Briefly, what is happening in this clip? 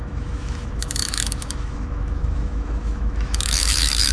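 Spinning reel being cranked to wind in a hooked mackerel, its gears ticking in a quick steady rhythm. Three brief bursts of hiss come through over it.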